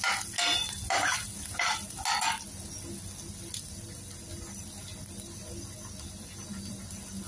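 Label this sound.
spatula stirring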